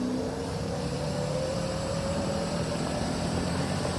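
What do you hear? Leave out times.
Twin-turbo LSX V8 car running at racing speed, its engine pitch climbing and falling again several times as it accelerates and slows.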